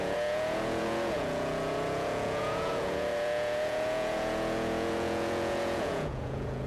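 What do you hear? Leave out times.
Rat-rod Chevrolet pickup's engine accelerating.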